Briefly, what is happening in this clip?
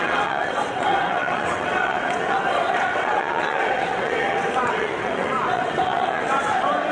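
Referee's whistle.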